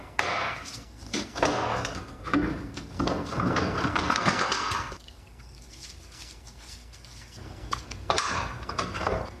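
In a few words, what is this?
hammer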